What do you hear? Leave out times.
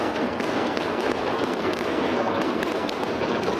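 Fireworks going off as a dense, continuous stream of crackles and pops, with a steady din of voices underneath.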